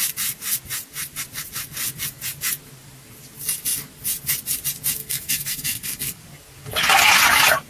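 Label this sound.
safety razor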